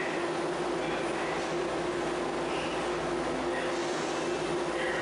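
BART train standing at the station platform, its onboard equipment giving a steady, loud hum with several held low tones, while its doors close.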